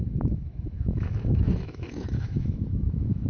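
Wind rumbling on the microphone, with a few faint metallic clinks about halfway through.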